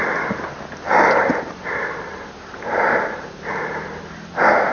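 Airsoft player's heavy breathing, close and steady, with short breaths about once a second, alternating stronger and weaker.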